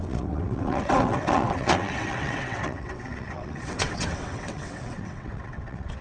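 Electric starter cranking a brass-era speedster's engine, which does not catch, with a few sharp clicks.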